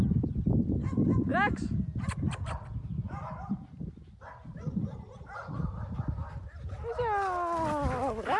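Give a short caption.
Several dogs barking and yelping as they run and play.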